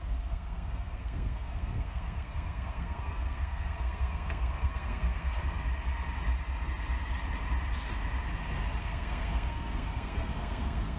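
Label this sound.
diesel locomotive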